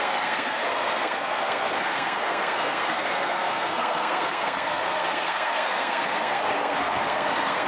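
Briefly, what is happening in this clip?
Freight wagons of a rolling-highway train rattling past over the rail joints.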